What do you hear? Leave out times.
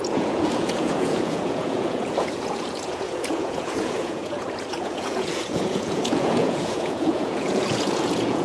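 Water sloshing and splashing in a plastic bucket as split mackerel are rinsed by hand, with small scattered knocks.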